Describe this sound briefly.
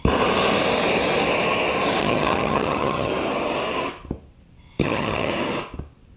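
Handheld MAP gas torch burning with a steady hiss, switched on and off in bursts.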